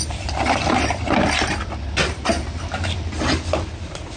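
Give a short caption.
Cardboard packaging being handled: box flaps opened and a cardboard insert pulled out.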